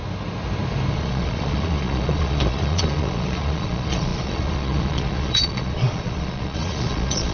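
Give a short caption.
Sharp metallic clinks of tools or parts knocking against the truck's front suspension.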